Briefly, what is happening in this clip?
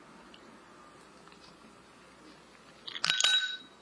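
A spatula mashing and scraping cream cheese and sugar in a glass bowl: a string of short soft scrapes and squishes. Later come a sharp tap and a brief ringing clink of utensil or jar against glass.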